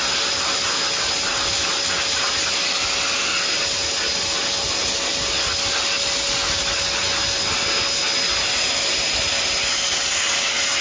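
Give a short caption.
Vacuum cleaner running steadily with a constant whine, its crevice tool sucking dust off a dust-caked vacuum filter.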